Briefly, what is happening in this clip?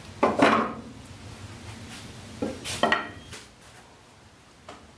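A series of sharp knocks and taps.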